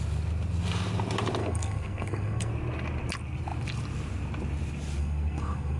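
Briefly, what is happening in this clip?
A man biting into a Grand Mac burger and chewing it: scattered wet mouth clicks and smacks over a low steady hum.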